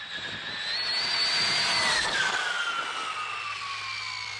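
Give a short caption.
High-speed electric RC car passing by at full speed.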